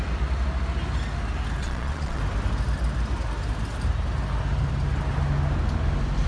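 A vehicle engine running steadily, a low pulsing rumble, with a steady hum joining in for a second or two past the middle.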